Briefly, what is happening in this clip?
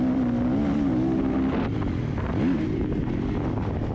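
Motocross bike engine on the track, its pitch rising and falling steadily as the rider works the throttle through the course.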